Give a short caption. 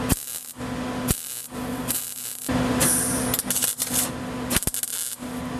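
MIG (wire-feed) welder laying short welds on steel.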